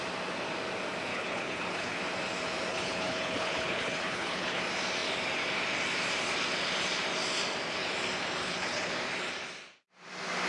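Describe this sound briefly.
Jet engines of a Swiss Airbus A330-300, Rolls-Royce Trent 700 turbofans, running steadily at low thrust as the airliner rolls and taxis: a steady rush with a low hum and a high whine.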